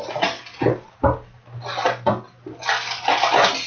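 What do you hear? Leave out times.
A Panini Prizm trading-card box and its foil packs being handled and opened by hand: irregular crinkling, rustling and light knocks of cardboard and wrappers.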